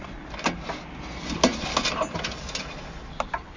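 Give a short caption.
Recoil pull-start of an OHV 400 lawn mower engine being worked by hand, its pull cord drawn out and let back into the housing, with irregular clicks and light knocks from the starter housing and handle.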